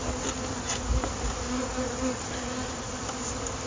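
Honeybees buzzing around open hives: a faint, steady hum whose pitch wavers slightly as bees fly about.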